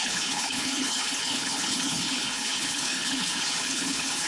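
Water running steadily into the concealed cistern of a Cersanit wall-hung toilet through its inlet fill valve as the tank fills, with the float rising toward shut-off. The valve has just been cleared of dirt that had kept it from closing.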